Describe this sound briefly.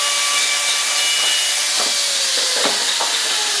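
Handheld electric wood router running with a steady high whine, its bit cutting along the edge of the carved wood.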